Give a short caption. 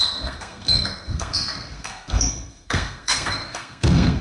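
Table-tennis rally.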